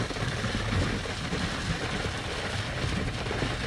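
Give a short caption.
Concrete pump truck's diesel engine running steadily as the boom pump works, a continuous mechanical drone.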